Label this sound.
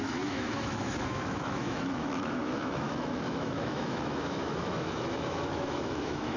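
motorcycles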